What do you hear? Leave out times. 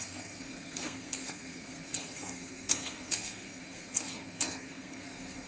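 Potato cubes frying in oil and spice paste in a steel kadai, a steady sizzle, with a steel spatula scraping and clinking against the pan in irregular strokes.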